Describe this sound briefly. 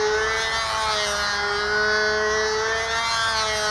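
Ringmaster control-line model airplane's engine running at high revs, a steady whine whose pitch rises and falls over and over as the plane circles the pilot.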